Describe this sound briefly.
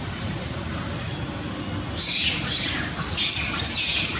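Young long-tailed macaque giving shrill distress screams.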